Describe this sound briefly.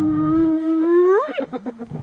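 Spotted hyenas calling in drawn-out wails, each held on one pitch.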